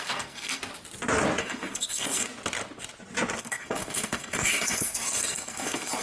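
Protective plastic film being peeled off a thin reflective aluminum skylight-tube sheet, crackling and rustling in irregular bursts as the sheet is handled, loudest about one and a half seconds in and again near five seconds in.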